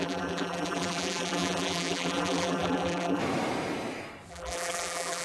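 Loud steady hiss of steam blowing from the steam locomotive Tornado (LNER Peppercorn A1 Pacific No. 60163), as from its open cylinder drain cocks. The hiss dips briefly just before four and a half seconds in, then returns.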